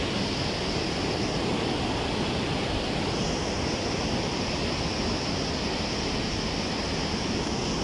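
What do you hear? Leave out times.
Steady rushing of a whitewater river and waterfall, an even hiss without breaks.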